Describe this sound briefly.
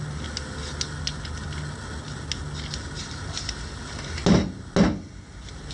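Small handling clicks.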